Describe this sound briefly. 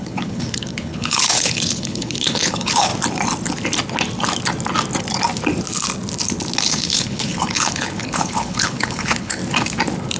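Close-miked crunching bites and chewing of fried chicken with a thin, crispy batter.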